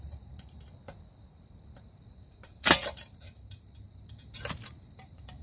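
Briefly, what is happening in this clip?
Metal parts of a sheet-metal camp wood stove clicking and clinking as the door and screws are handled during assembly.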